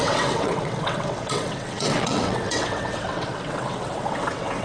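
Chicken bubbling in a thin yogurt sauce in a metal pot, still watery and being cooked down. About two seconds in, a metal spatula clicks and scrapes against the pot a few times.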